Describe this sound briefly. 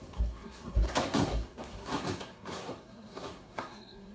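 Kitchen clatter: a series of knocks and bumps.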